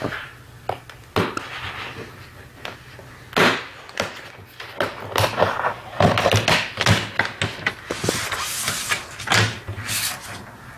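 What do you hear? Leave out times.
Laptop being taken apart by hand: sharp plastic clicks, knocks and scraping as its plastic bottom cover is prised loose and lifted off.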